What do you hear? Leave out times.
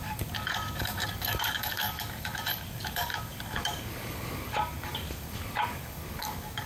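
Irregular light metallic clicks and taps of steel bolts and washers being turned by hand against the engine stand's mounting arms as they are threaded into the engine block, some with a short ring.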